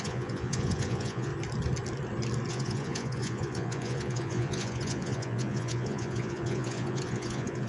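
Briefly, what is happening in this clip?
Model freight train rolling past on layout track: a steady mechanical running sound, with fast, continuous clicking of the cars' wheels over the rails.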